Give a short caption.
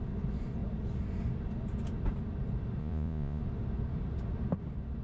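Steady low rumble and hum inside an Embraer E195 airliner's cabin before departure, with scattered small clicks and knocks.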